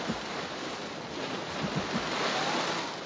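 Whitewater rushing over a river falls: a steady noise of churning water that swells a little about one and a half to two and a half seconds in.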